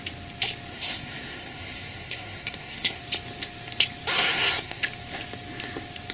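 Day-old kittens nursing: quiet wet sucking and smacking clicks, with one short mew, rising then falling, from a kitten about four seconds in.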